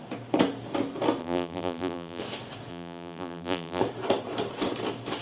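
A Phillips screwdriver backing out the screws of a suitcase carry-handle mount, making a run of light, irregular clicks and ticks.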